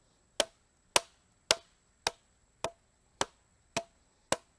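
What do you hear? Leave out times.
Hammer driving a raised-garden-bed stacking stake into the ground: a light tap.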